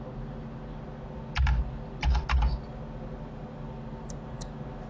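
Computer keyboard keys being pressed: a quick pair of clicks, then a rapid run of four, then a few fainter single clicks near the end, as a rotation value is typed in.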